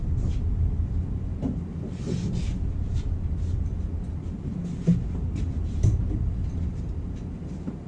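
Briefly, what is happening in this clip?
Metal hand tools and parts clinking and knocking.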